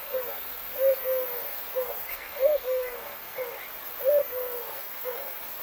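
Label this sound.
bird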